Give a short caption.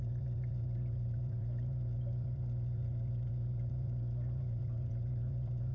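Steady low hum of aquarium pumps, heard through the water by an underwater camera, with a hiss of moving water over it. It stays the same throughout.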